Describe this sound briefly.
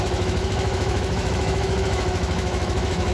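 Yağmur YET 510 patpat's single-cylinder diesel engine running steadily while driving.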